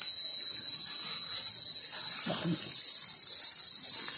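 Insects droning steadily in a continuous high-pitched buzz.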